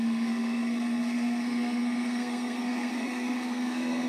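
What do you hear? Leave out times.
Twin-motor 25,000 lb electric winch (two 6.8 hp motors through a 212:1 geartrain, on 24 V) reeling in its rope with no load, a loud, steady motor-and-gear whine.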